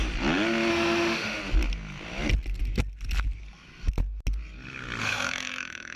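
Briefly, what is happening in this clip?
Motocross bike engine running hard, heard from the rider's helmet camera.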